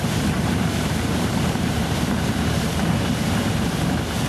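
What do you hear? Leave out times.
Electric-converted Glastron speedboat running up onto a plane under power.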